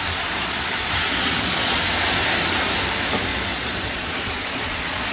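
Sugar water being poured slowly into hot ghee-roasted wheat flour in a kadhai, hissing and sizzling steadily as it boils up with steam. A single light knock a little under a second in.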